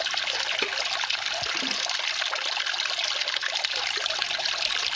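Water trickling steadily through a small homemade drop riffle sluice, with a few faint ticks. The riffles are clogged with unclassified minus-4 gravel that has shut the riffle action down.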